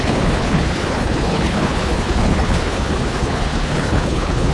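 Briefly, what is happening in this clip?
Steady rushing of a gorge creek and its cascades.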